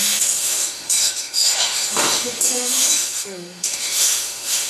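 A metal spatula scrapes and clinks against a metal kadai while stirring lentils in water, with a few sharper knocks of the spatula on the pan.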